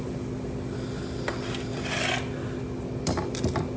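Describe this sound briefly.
Spatula scraping and tapping in a frying pan, with scattered clinks of cookware and a plate, over a steady low hum.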